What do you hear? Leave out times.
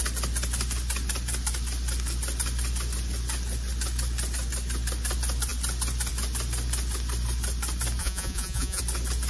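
Crushed red pepper flakes being shaken out of a spice shaker into a pan of ground beef.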